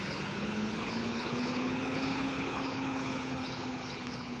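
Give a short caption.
Cabin sound of a BMC Belde city bus with a Cummins ISBe 6.7 turbo diesel and ZF Ecomat six-speed automatic: the engine pitch rises as the bus gets under way.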